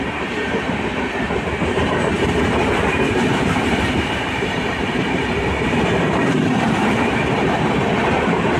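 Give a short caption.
Coaches of the Himgiri Express passenger train running past close by.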